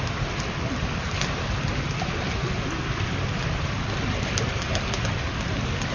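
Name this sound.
campfire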